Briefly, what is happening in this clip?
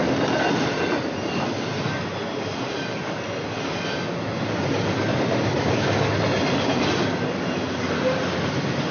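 Double-stack container freight train passing close by: steel wheels rumbling steadily and clacking on the rails as the well cars roll through.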